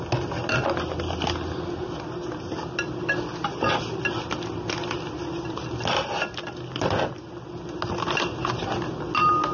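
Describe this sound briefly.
A white plastic slotted spatula mixing and pressing shredded chicken in a glass bowl, knocking and scraping against the glass in irregular clinks and taps.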